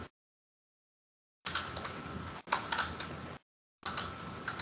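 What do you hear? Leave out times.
Computer keyboard typing in irregular runs of keystrokes, with a faint steady tone beneath.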